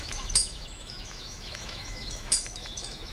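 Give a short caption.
Birds chirping and trilling throughout, with a few sharp knocks.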